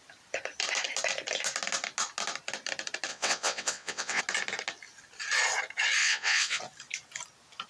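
Fingernails tapping and scratching rapidly close to the microphone. A fast run of sharp clicks starts about half a second in and lasts about four seconds, then comes a short scratchy rustle and a few last taps.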